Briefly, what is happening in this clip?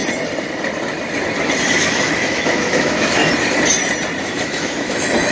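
A string of freight hopper cars rolling past, wheels clattering on the rails, with a thin steady squeal and scattered sharp clicks.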